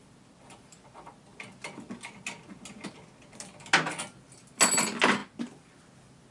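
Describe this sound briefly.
Hand work on a car's plastic cowl air-intake grille under the bonnet: scattered clicks and knocks of plastic and tool.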